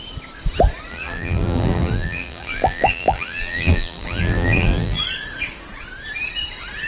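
A chorus of birds calling, with many short repeated chirps and higher whistled notes, over a steady high-pitched insect drone. A few sharp downward-sliding calls stand out, the loudest about half a second in, and there are two soft swells of low noise.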